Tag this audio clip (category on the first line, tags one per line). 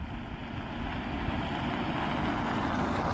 Sound effects > Vehicles
passing-by
moderate-speed
car
wet-road
asphalt-road
studded-tires